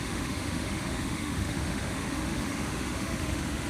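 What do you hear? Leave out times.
Steady roar of whitewater cascading over a wide, stepped rocky waterfall, an even rushing noise with a deep rumble underneath.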